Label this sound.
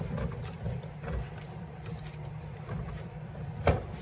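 aerosol spray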